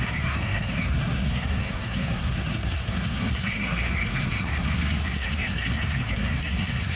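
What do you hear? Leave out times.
Open-field ambience: a steady low rumble under crickets or other insects, which keep up a high steady whine with fast even pulsing.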